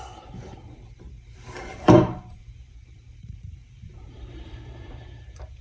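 A bat compression tester being worked on a softball bat: one sharp knock about one and a half seconds in with a brief ring, then faint handling noise as the pressure is taken up.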